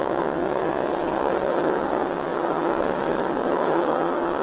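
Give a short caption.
Motorcycle engines running at high revs as the bikes circle inside a steel-mesh globe of death, a steady engine note whose pitch keeps wavering.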